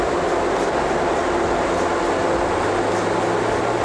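Mazda RX-8's twin-rotor rotary engine under full load on a rolling-road dyno, revs climbing through the gears' pull, with dyno roller and fan noise. The engine is down on compression from worn apex seals.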